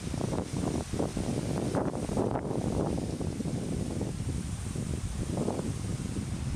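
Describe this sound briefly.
Wind gusting on the microphone, with leaves rustling in the breeze.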